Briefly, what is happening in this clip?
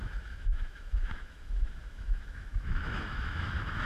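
Strong wind buffeting the microphone in low rumbling gusts.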